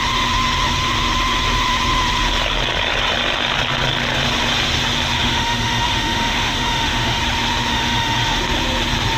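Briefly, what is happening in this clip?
Instant Pot electric pressure cooker venting steam through its release valve in a quick release, dumping the pressure from the pot: a steady hiss with a whistling tone that slowly falls in pitch.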